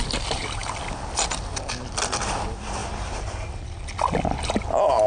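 Scattered sharp knocks and clicks of a fish and tackle being handled at a hole in the ice. They cluster about four seconds in as a crappie comes up through the hole, followed by a short wavering, voice-like cry about five seconds in.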